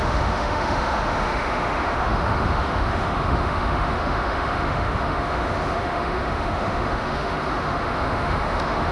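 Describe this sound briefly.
Steady outdoor harbour and shipyard background noise: a low rumble that rises and falls a little, with a faint steady machinery hum and a few faint short high tones.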